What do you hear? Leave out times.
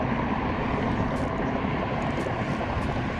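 Steady, even rushing noise with a few faint ticks.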